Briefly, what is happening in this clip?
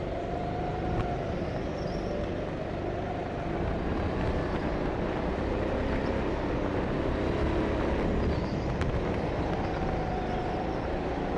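Onboard sound of a racing go-kart driven at speed: its motor running loud and steady, pitch rising and falling several times through the corners, over heavy wind and rumble on the camera.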